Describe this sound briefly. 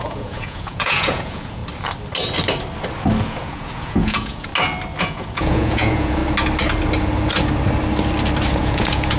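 Scattered metal clinks and knocks as a car wheel is hung on the hub and its lug nuts are put on by hand.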